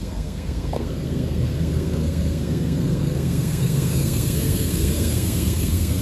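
Belanger Kondor touch-free car wash spraying the car, heard from inside the cabin: a steady rumbling rush of water and foam on the body and glass. It swells louder from about one and a half seconds in as the spray passes over, with more hiss near the end.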